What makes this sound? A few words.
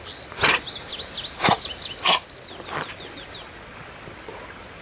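bird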